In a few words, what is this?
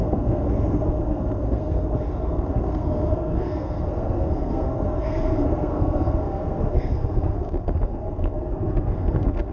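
wind noise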